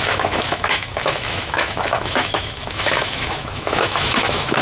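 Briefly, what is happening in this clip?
Bubble wrap crinkling and crackling as it is pulled off a small box by hand, with irregular sharp crackles throughout.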